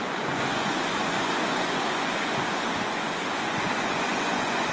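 Ocean surf breaking and washing up the beach, a steady hiss.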